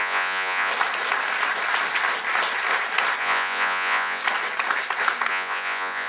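Audience applauding, many hands clapping steadily, dying away right at the end.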